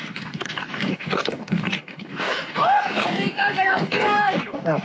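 Sea water splashing and sloshing against an action camera at the surface. A person's voice calls out in the middle, rising sharply in pitch at first.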